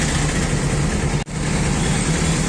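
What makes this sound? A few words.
engine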